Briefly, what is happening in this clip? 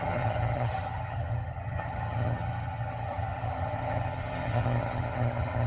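Ford Escort Mk2 Cosworth race car's engine at full race pace, heard from inside the stripped cabin, its revs rising and falling as the car is driven hard around the circuit. A handful of short sharp cracks stand out over the engine noise.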